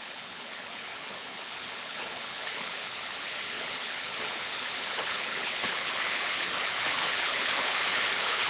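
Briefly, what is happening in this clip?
PKP class EP07 electric locomotive EP07-338 passing at low speed: the running noise of wheels and machinery swells as it approaches and fades as it moves away.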